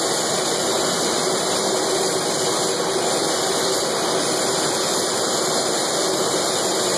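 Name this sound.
torch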